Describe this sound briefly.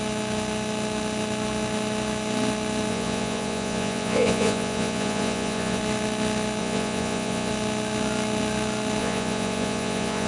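Steady low electrical hum with faint constant tones.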